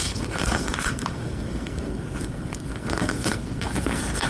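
Crinkling and crackling of a glossy, tape-covered paper sticker as it is laid on a paper page and pressed flat with the fingers. A rustle at the start and a few sharp crackles in the first second, quiet for about two seconds, then more short crackles and taps near the end.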